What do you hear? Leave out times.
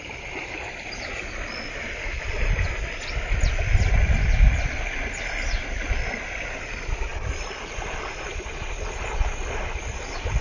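Steady rushing of a muddy river running high after heavy rain.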